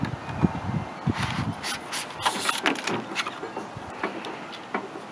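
Light handling noises of a windshield wiper blade: a knock at the start, then brief rubbing and rustling with a few light clicks as the blade is picked up and moved.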